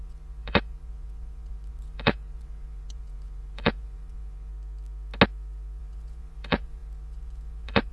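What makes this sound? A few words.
computer clicks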